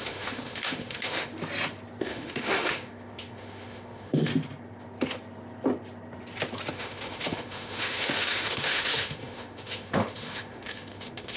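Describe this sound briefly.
Unpacking sounds: cardboard box flaps and foam packing blocks handled and pulled out, and plastic wrapping crinkling, with scattered knocks and scrapes.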